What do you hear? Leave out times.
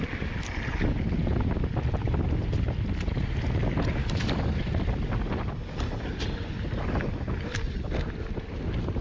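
Wind buffeting a chest-mounted action camera's microphone on a fast mountain-bike descent of a dirt trail, with a low rumble of tyres over the ground.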